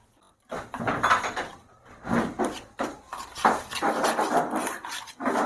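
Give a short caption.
Metal spoon stirring a thick flour-and-water batter in a stainless steel bowl, working out lumps in uneven strokes, with occasional light scrapes and clicks against the bowl and a couple of brief pauses.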